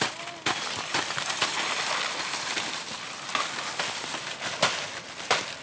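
Dry maize husks and leaves crackling and rustling as ears of corn are picked and husked by hand, with irregular sharp snaps.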